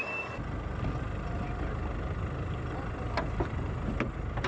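Car on the move heard from inside the cabin: a steady low rumble, with a few sharp knocks in the second half.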